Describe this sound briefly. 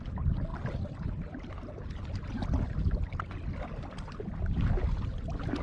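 A kayak being paddled: the paddle blades splash as they dip into the water again and again, and water washes against the hull. A steady wind rumbles on the microphone underneath.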